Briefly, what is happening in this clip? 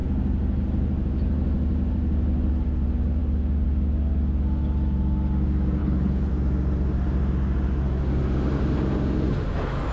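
Kenworth W900's Cummins ISX diesel engine running steadily under way on the highway.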